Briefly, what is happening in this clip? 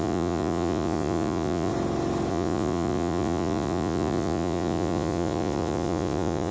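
LG direct-drive front-loading washing machine spinning an unbalanced load of dark laundry.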